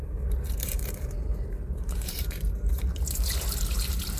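A brass drain plug on a MerCruiser 4.3 L V6's cooling system is worked loose by hand with a few small clicks. About three and a half seconds in, cooling water starts pouring out of the open drain and splashing onto the bilge floor, as the engine is drained for winterizing.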